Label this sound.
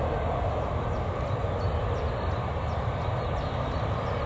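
jet engine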